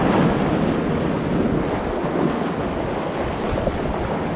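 Sea surf washing over rocks at the water's edge, with wind buffeting the microphone.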